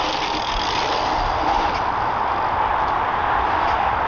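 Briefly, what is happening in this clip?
Steady rolling noise of a dirt jump bike's knobbly tyres running over a dusty, bumpy dirt track.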